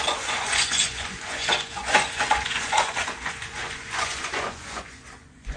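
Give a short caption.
Rummaging through a canvas tote bag by hand: the fabric rustles while small hard objects inside clink and knock together in irregular bursts.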